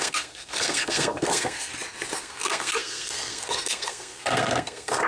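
Handling of paper and cardstock on a tabletop: scattered light clicks and knocks as a hand-held corner punch and sheets are moved, then a louder stretch of paper sliding and rustling about four and a half seconds in.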